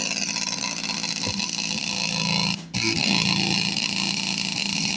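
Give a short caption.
Cheap LED party speaker with its cover off, its exposed woofer cone pumping hard while it plays a harsh, noisy sound with no clear tune.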